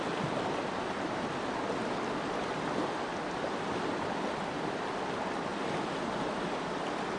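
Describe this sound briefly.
Fast mountain stream rushing over rocks: a steady, even wash of flowing water.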